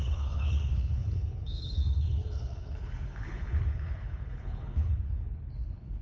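A basketball being bounced on a hall court, with a few short high squeaks, typical of sneakers on the floor, over a steady low rumble of the hall.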